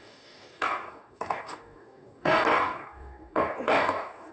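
Metal soup spoon knocking and scraping against plastic cone molds set in drinking glasses while spooning in a sticky chocolate-and-cornflake mixture. About five sharp, irregular clinks, the loudest a little past halfway.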